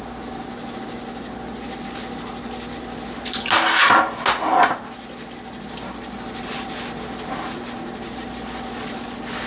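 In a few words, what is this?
spice shaker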